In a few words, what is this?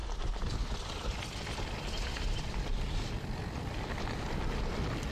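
wind noise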